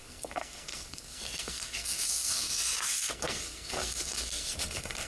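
Close-miked handling sounds: soft rustling of a loose blouse sleeve as an arm reaches forward, strongest a little before the middle, with scattered small taps and clicks.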